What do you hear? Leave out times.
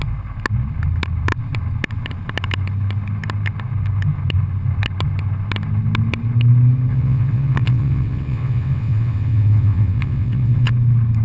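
2001 BMW E39 M5's 4.9-litre S62 V8 heard through a muffler-delete exhaust with a Tubi resonated X-pipe.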